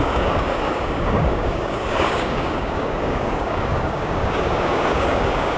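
Sea surf washing steadily against a rocky shore, with wind on the microphone.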